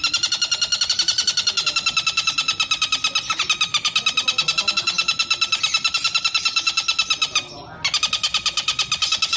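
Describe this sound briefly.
Oriental dollarbird calling.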